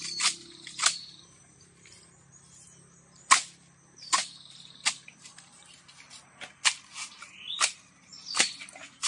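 Irregular sharp chops, roughly one or two a second, of a machete cutting into the frond bases of an asam paya palm to get at the palm heart. Birds chirp near the start and near the end.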